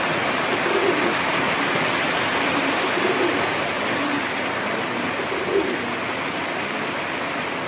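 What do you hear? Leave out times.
Frillback pigeons cooing.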